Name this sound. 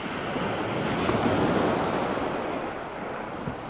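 waves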